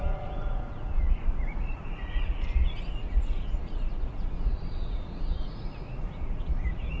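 Several small birds chirping and singing in quick, scattered notes over a steady outdoor background noise.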